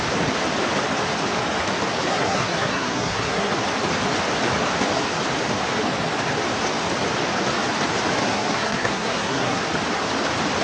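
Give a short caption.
A steady, unbroken rush of flowing water.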